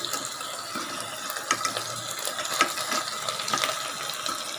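A steel spoon stirring through cooked chicken and vegetable masala in a pot, with a few light scrapes and taps against the pot over a steady low hiss from the hot dish.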